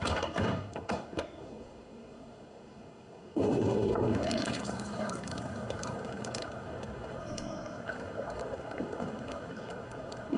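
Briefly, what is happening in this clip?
Keurig single-cup brewer: a few sharp clicks as the lid is shut and the machine is set going.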